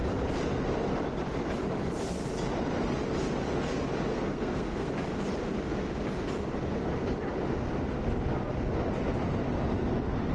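New York City subway train running along the far track of the station: a steady rumble with wheels clattering on the rails. Short high screeches come now and then in the first half, the strongest about two seconds in, and the noise eases a little near the end as the train clears the platform.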